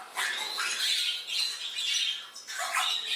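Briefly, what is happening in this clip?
Fledgling African grey parrots flying, with repeated short wing flaps.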